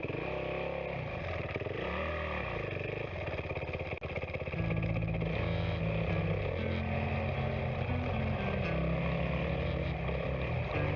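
Dirt bike engine running close by. It rises and falls in short revs at first, then gets louder about five seconds in as the bike pulls away, its pitch holding and then jumping in steps.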